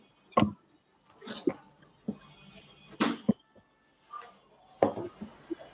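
Scattered household background noises through video-call microphones: a few short knocks and rustling bursts, with a brief faint voice-like sound near the end, and no clear speech.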